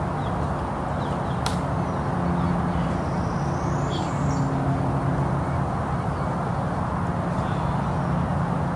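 Steady outdoor background noise with a low hum under it. There is a sharp click about one and a half seconds in, and a short high bird call a couple of seconds later.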